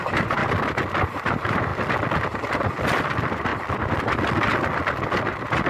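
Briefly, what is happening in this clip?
Express passenger train running, heard from on board: a steady noise of wheels on the track and air rushing past, with frequent rattles and clicks.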